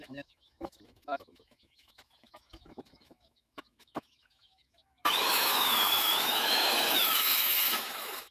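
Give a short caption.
Handheld circular saw ripping a length of timber lengthwise.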